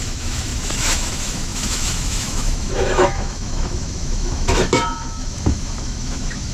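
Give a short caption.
A few sharp knocks and clatters.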